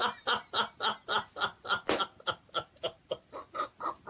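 A man laughing in a long run of short, even bursts, about four a second, with one sharper burst about halfway through, the bursts growing fainter near the end.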